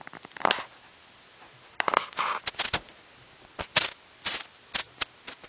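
Cockatoo moving about on a fabric bedspread: irregular sharp clicks and short scratchy rustles of claws and beak, with a busier, louder cluster about two seconds in.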